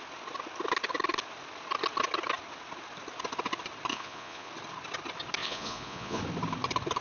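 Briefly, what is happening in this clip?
Loud steady machine noise in long bursts with short breaks, like a power woodworking tool cutting.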